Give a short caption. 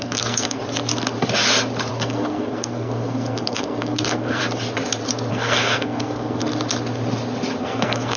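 Clear plastic binder sleeves crinkling and rustling as photocards are slid into and out of their pockets and the pages are handled. The sound comes in irregular scratchy bursts.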